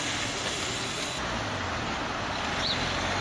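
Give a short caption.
Solaris Trollino 12 trolleybus driving past on a city street.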